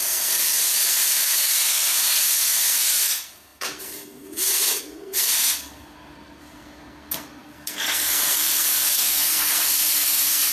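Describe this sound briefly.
Steam wands of an Iberital L'Anna two-group espresso machine opened and purging, hissing loudly. There is one long blast, two short bursts.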